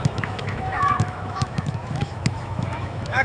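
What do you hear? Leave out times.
Soccer balls being kicked and passed on artificial turf: a string of sharp, irregular thuds from several balls at once. Faint distant voices call in the background.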